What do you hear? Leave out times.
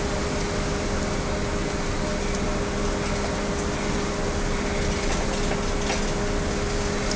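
Onboard sound of a 2009 Gillig Advantage transit bus with a Cummins ISL inline-six diesel and Allison B400R automatic transmission, cruising: a loud, steady howl over the drone of the drivetrain and the road noise.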